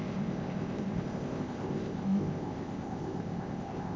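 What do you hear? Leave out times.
Melbourne suburban electric train moving slowly alongside the platform: a steady low electric hum over wheel-on-rail running noise.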